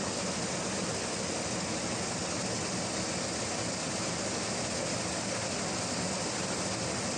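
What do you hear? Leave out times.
Tractor-powered maize sheller running steadily, a dense mechanical din of the engine and the threshing drum working through corn cobs.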